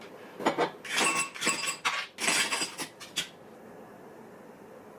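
Ice cubes dropped into a stemmed glass: a quick series of clinks and rattles from about half a second in, ending just before the midpoint of the clip's last two seconds.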